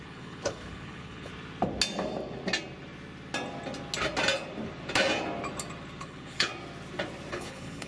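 Steel clinks and knocks as a red swivel lifting hook is worked free of a drum lifter's eye, with a dozen or so sharp metal clanks, most of them about one to five seconds in, over a steady low hum.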